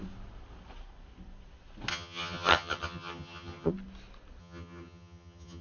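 Scattered clicks and taps of a computer keyboard and mouse, a cluster of them a little over one and a half seconds in, and a sharper knock about three and a half seconds in.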